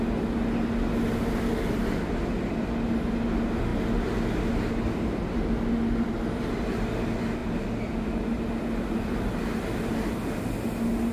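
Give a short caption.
New York City subway F train pulling into an underground station and running along the platform.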